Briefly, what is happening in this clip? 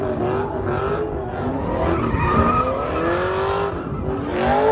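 Drift car sliding: the engine revs up and down again and again while the tires screech.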